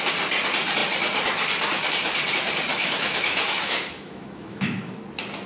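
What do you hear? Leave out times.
Ice rattling hard in a cocktail shaker being shaken in quick, even strokes.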